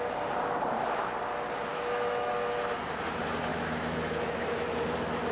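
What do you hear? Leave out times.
Steam locomotive whistle blowing long held blasts that break off and sound again a couple of times.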